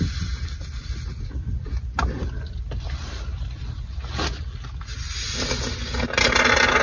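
Scraping and rustling of a sweatshirt and work gloves against the joists and subfloor while a can of spray-foam insulation is worked along a seam overhead, with a few small clicks and a louder hiss near the end.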